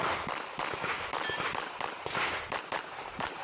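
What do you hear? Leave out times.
Pistol shots fired in rapid strings.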